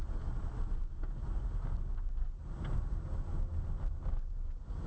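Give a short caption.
Car rolling down a gravel road, heard from inside the cabin: a steady low rumble of tyres on loose gravel and the engine, with a few light ticks scattered through.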